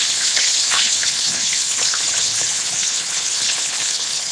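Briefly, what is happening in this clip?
Whole jack fish frying in a pan of hot oil, sizzling with a steady hiss full of fine crackles.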